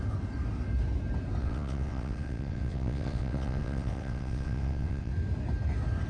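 CN double-stack intermodal freight train rolling past, its container cars' wheels rumbling steadily on the rails, with a faint steady high whine through most of it.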